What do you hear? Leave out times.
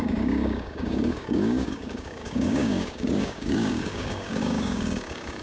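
Beta 250 two-stroke enduro motorcycle engine being ridden off-road, revved up and down again and again in short bursts of throttle with brief drops in between.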